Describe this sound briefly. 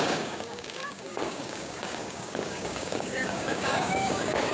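Fireworks going off all around.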